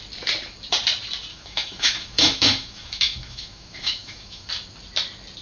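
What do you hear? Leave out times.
Plastic toy foam-dart blasters being primed and fired.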